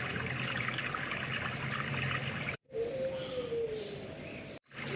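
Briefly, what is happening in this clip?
Nature ambience of trickling, burbling water with scattered short bird chirps.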